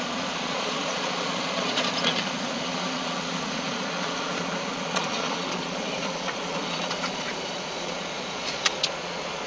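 Steady outdoor background hiss with a faint low hum, broken by a few short sharp ticks: a pair about two seconds in, one near the middle and a pair near the end.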